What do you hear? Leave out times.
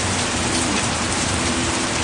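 Steady rain falling: a constant, even hiss with scattered individual drops ticking close by.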